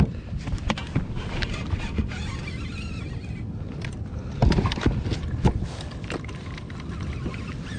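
Scattered knocks, clicks and rattles of gear being handled on a Hobie Pro Angler 14 fishing kayak during a fish bite, with the louder knocks about four and a half and five and a half seconds in, over a low rumble of wind and water.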